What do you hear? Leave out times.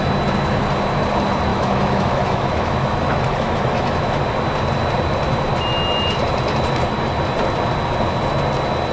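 Walt Disney World monorail running along its beam, heard inside the front cab: a steady rumble with a low motor hum and a thin high whine.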